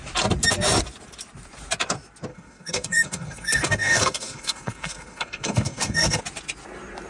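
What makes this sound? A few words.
cordless drill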